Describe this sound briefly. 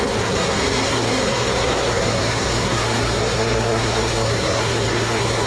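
Cessna 152's Lycoming O-235 four-cylinder engine and propeller droning steadily in flight, with a constant rush of air noise.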